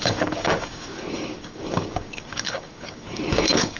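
Light clicks and taps of a steel ruler and small Styrodur foam strips being handled and lined up on a cutting mat, a few scattered ticks with one sharper, ringing metal click near the end.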